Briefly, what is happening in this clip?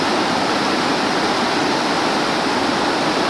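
River water rushing steadily over shallow rapids, the river running full after heavy rains.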